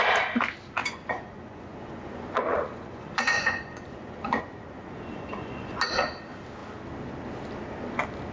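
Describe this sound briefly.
Chopsticks clicking and clinking against ceramic plates and bowls while food is gathered into a rice-paper roll, with soft handling rustles between.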